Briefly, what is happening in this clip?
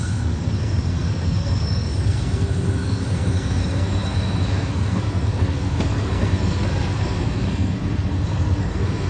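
Freight train cars, covered hoppers and boxcars, rolling past close by: a steady rumble and clatter of steel wheels on the rails.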